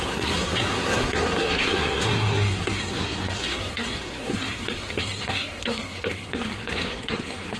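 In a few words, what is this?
frying food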